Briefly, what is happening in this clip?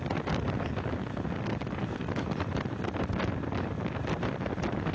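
Steady rush of wind buffeting the microphone on a motorcycle at cruising speed, with the bike's engine and road noise running beneath it.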